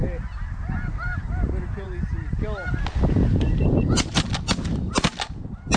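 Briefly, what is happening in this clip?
A flock of snow geese calling, with many overlapping honks.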